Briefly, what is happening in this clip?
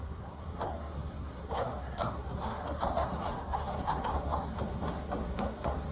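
An excavator bucket drops broken concrete and rock into a dump truck's bed.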